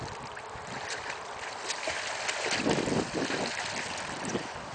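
Pool water splashing and churning as children swim and kick through it, with scattered small splashes and a louder patch of churning about three seconds in.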